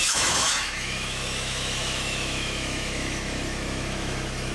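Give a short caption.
A circular saw mounted as the cutter of a lathe copier, cutting into a turning wood blank.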